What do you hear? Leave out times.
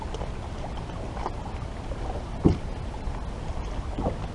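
Water lapping against a bass boat's hull.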